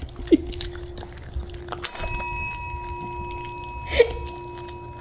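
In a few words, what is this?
service bell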